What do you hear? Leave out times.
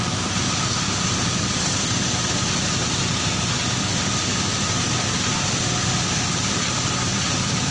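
Corn milling machinery running steadily: a constant engine drone with a thin steady whine over it.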